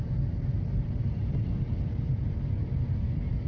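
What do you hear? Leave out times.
Steady low rumble of a jet airliner's engines and rushing air, heard inside the passenger cabin in flight.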